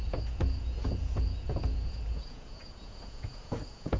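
Crickets chirping in a steady, evenly pulsing trill. There are a few soft clicks, and a low rumble stops about halfway through.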